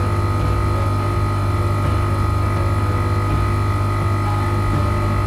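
Arissto Happymaker 2.0 capsule coffee machine running its first-use rinse cycle, its pump drawing water from the tank with a steady hum and a faint high tone, before any water comes out of the spout.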